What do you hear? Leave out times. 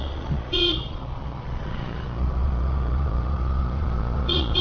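Vehicle horn sounding a series of short toots of the same pitch, mostly in pairs.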